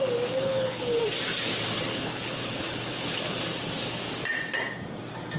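Kitchen tap running into a sink, then two ringing clinks of dishware about four and a half seconds in, and the running water stops just after.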